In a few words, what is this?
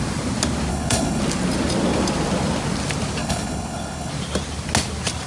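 cleaver chopping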